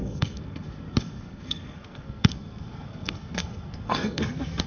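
Basketball bouncing on an outdoor hard court: several separate thuds at uneven intervals.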